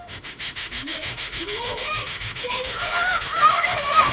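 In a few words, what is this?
knife sharpening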